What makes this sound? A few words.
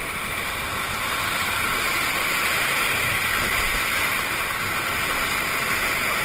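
whitewater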